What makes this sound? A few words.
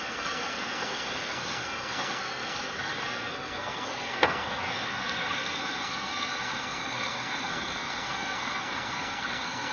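gas torch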